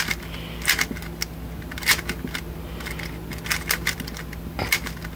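GAN 356 Air SM magnetic 3x3 speedcube being turned by hand while its corner cutting is tested: a handful of sharp, faint clicks about a second apart as the layers turn and snap into line.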